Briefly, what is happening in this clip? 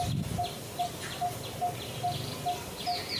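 Outdoor birdsong.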